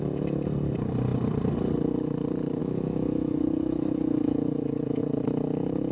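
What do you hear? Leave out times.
Dirt bike engine running steadily at a low, even pace on a rough dirt trail, heard from a helmet-mounted camera, with a few sharp ticks from the ride.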